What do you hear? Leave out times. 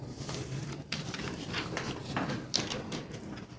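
Cat playing on a hardwood floor with a fabric string toy: scattered taps, scrapes and rustles of paws and toy on the boards.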